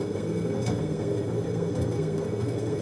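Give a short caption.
LG F10A8HDS5 direct-drive front-loading washing machine turning its drum in a wash tumble, a load of denim rolling through the water. The motor runs with a steady hum and there are a few sharp clicks.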